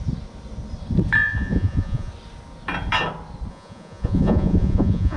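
Steel parts of an M&W 1500 round baler being worked on: a metal clank that rings briefly with a bell-like tone, then a couple more sharp clanks, and a louder stretch of low rumbling handling noise near the end.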